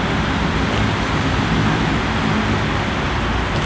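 Steady outdoor background noise, a continuous even rush with no clear strikes of blade on blade.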